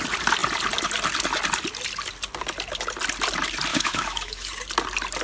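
Water trickling and splashing as utensils are washed by hand, with many small irregular knocks and clicks.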